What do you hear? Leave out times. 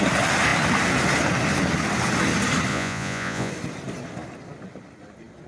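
A house collapsing under a lava flow.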